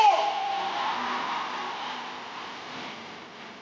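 The end of a man's shout over a PA system, then the noise of a large crowd fading steadily away.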